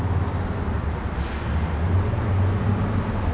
Berliner Vorstadt, Potsdam, Deutschland - Garage